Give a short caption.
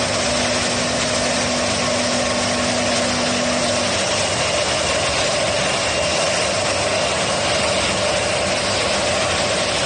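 Steady running noise of a CNC glass-drilling line for gas-stove glass panels, with conveyor belts and drilling heads working.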